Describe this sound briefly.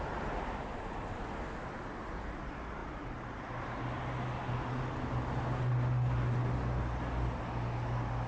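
Road traffic passing on a town street: a steady rush of cars and tyres.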